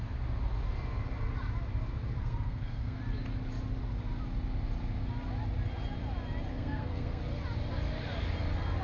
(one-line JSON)
{"title": "Bali District, New Taipei City - at the seaside park", "date": "2012-07-01 17:17:00", "latitude": "25.16", "longitude": "121.43", "altitude": "6", "timezone": "Asia/Taipei"}